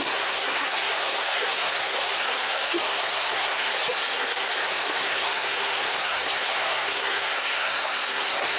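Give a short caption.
Steady noise of running water, as of a stream, with no other sound on top.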